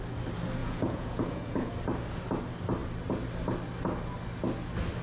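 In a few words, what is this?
cutting board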